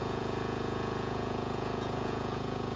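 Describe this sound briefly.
Log splitter's small engine running steadily while it powers the hydraulic ram used as a forging press.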